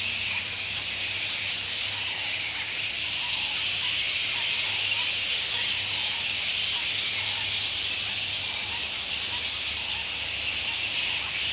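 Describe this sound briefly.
A large roosting colony of flying foxes (fruit bats) in a tree, many bats screeching and chattering at once in a continuous shrill, hissing din.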